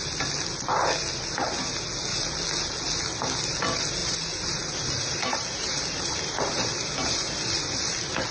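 Julienned cabbage, carrot and capsicum sizzling in hot olive oil in a frying pan as a wooden spoon stirs them, with sharp, irregular taps of the spoon against the pan.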